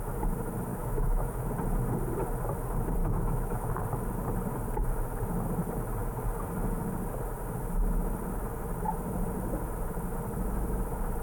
Bonaforth, Grabeland, Deutschland - BonaforthFence160718
2 piezo discs attached on wires of a fence. Blades of grass moved by the wind touching the wires, vibrations and something which sounds like the call of an animal. Recorded on a SoundDevices 702 with the use of HOSA MIT-129 transformers. #WLD2016
Hann. Münden, Germany